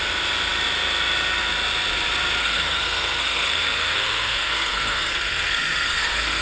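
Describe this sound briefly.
1974 Cushman Trackster's engine running steadily while the tracked machine floats and drives through marsh water.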